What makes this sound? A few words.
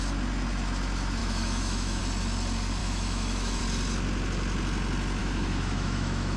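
skid steer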